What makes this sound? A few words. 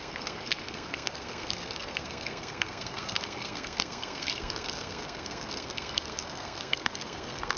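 rain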